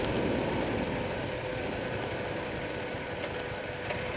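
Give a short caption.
Motorcycle engine running at speed under heavy wind and road noise.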